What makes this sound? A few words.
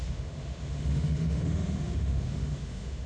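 freight train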